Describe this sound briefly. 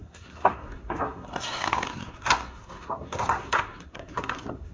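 Pages of a hardcover picture book being turned by hand.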